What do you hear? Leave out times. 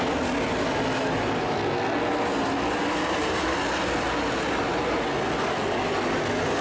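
Several dirt late model stock cars racing around the track, their V8 engines running hard in a steady, loud, continuous din.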